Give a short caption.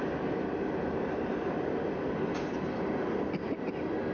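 Freight train of bulkhead flatcars rolling past close by: loud, steady wheel and rail noise.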